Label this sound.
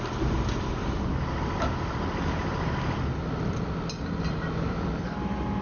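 engine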